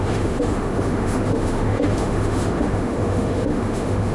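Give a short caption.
Marker pen writing on a whiteboard: faint scratching strokes with a few light, sharp taps, over a steady low hum.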